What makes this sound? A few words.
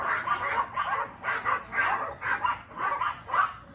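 dog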